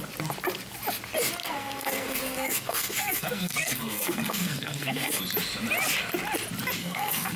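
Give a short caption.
Newborn Rhodesian Ridgeback puppies squeaking and whimpering in many short, overlapping cries that bend up and down in pitch while they nurse, with wet suckling clicks throughout.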